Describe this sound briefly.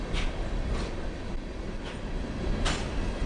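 Freight train of covered hopper cars rolling past, a steady loud rumble of steel wheels on rail with a few sharp clicks.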